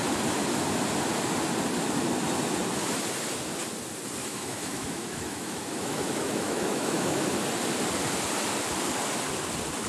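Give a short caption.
Ocean surf breaking and washing through the shallows: a loud continuous rush that swells and eases a little with the waves.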